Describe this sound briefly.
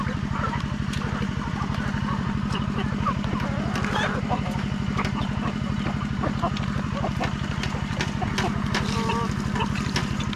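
A flock of free-range chickens clucking and calling, with many short calls scattered through the whole stretch. Underneath runs a steady low mechanical hum.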